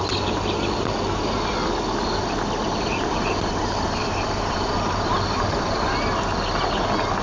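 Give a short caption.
Crickets chirping steadily.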